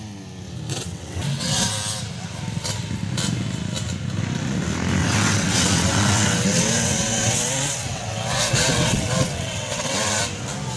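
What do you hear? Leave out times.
Motocross dirt bike engines revving and easing off, their pitch rising and falling over and over.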